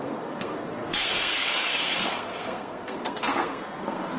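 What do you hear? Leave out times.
Car assembly-line machinery running with a steady industrial hum.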